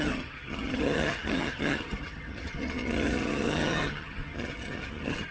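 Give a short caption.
Dirt bike engines, a Yamaha YZ125 and a Gas Gas 250, revving up and down again and again over trail moguls. The engine pitch keeps rising and falling, with rattling and clatter from the bike over the bumps.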